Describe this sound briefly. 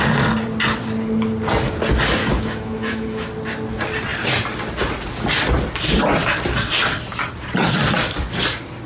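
Two dogs play-wrestling on a bed: irregular scuffling and rustling of the bedding, with low growls and whines.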